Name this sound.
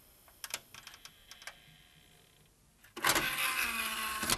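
disc tray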